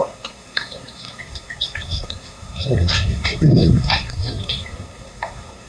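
A cat eating from a plate: soft chewing with scattered small clicks, busier in the middle, with a dull bump about three and a half seconds in.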